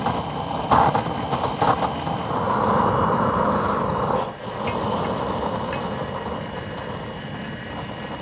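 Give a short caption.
Homemade waste-oil burner running: a steady rushing of flame and air that swells and fades several times.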